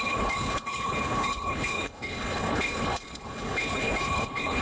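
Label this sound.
diesel locomotive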